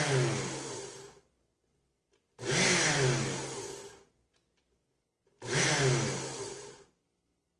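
Oster Core blender motor base, running empty with no jar fitted, pulsed three times. Each burst whirs up in pitch and fades out within about a second and a half.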